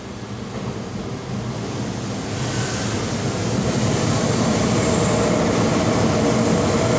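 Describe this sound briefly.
A vehicle passing by.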